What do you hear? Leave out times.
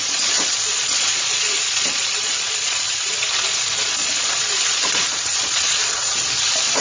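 Fried bata fish and okra sizzling in oil in a steel kadai while a metal spatula stirs them, with scattered sharp clicks and scrapes of the spatula against the pan.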